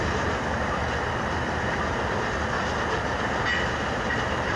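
Coal train wagons rolling past: a steady rumble of steel wheels on the rails, with one sharp click about three-quarters of the way through.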